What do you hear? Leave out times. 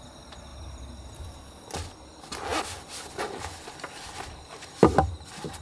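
Knocks and clicks of small metal cylinder lanterns and wooden boards being handled and set down on a wooden tabletop: a busy run of sharp knocks.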